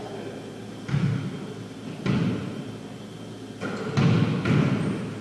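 Basketball bouncing on a hardwood gym floor, dull thumps that ring briefly in the hall: two about a second apart, then a quicker cluster of thumps near the end.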